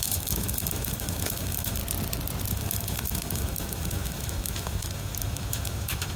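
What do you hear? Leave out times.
Dry leaves burning in a perforated tin-can stove, crackling and popping.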